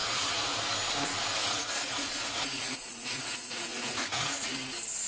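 Die grinder with a small round bit grinding into the welds and cracks of a cast iron window frame, gouging out the metal; the grinding eases off briefly a few times in the second half as the bit is lifted and pressed in again.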